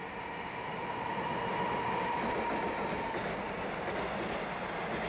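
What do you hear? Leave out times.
Freight train hauled by an EF210 electric locomotive passing through the station without stopping.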